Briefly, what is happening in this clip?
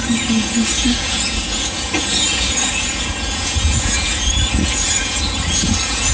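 A large flock of birds calling noisily in the trees, many short high chirps and squeals overlapping without a break, over wind rumbling on the microphone.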